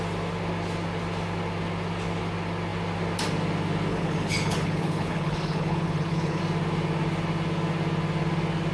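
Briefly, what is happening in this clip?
A dial-control microwave oven running with a steady hum.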